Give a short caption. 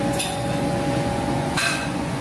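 Spoon and fork clinking and scraping against plates and a bowl during a meal: about a dozen sharp clicks scattered through, over a steady mechanical hum carrying two held tones.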